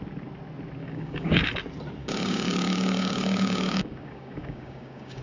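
A power tool fitted with a 5/8-inch socket runs in one steady burst of under two seconds, spinning out a rear-sprocket bolt. A single metal clink comes about a second before it starts.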